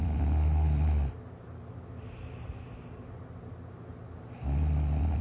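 A sleeping person snoring: two loud, low snores about four and a half seconds apart, each a little over a second long, with a fainter hiss between them.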